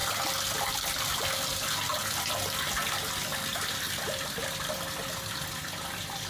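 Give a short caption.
Water pouring from a hanging-bucket fountain and splashing steadily into a brick basin.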